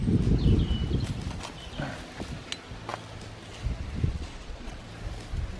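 Hand trowel digging into bark-mulched soil: irregular short scrapes and knocks as the blade goes in and lifts the earth.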